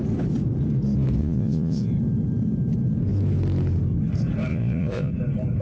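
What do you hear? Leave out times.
Police patrol car cabin noise: a steady low road and engine rumble as the car slows from highway speed to a crawl while pulling over behind a stopped vehicle.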